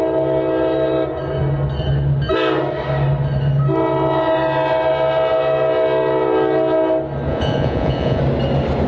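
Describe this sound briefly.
Diesel locomotive horn blowing long blasts with short breaks for a grade crossing.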